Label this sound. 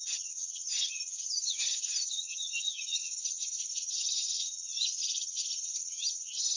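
insects and birds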